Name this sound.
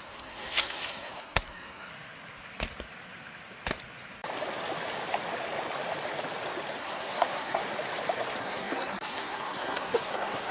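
stream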